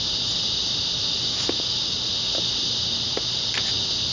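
Insects, likely crickets, chirring faintly and steadily, with a few soft clicks.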